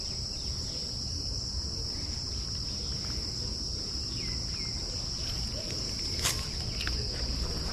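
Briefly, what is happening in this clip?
Steady, high-pitched chorus of insects over a low rumble.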